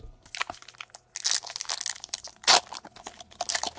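A trading-card pack wrapper being torn open and crinkled, with cards handled against it: a run of short crackling rustles, the loudest about two-thirds of the way through.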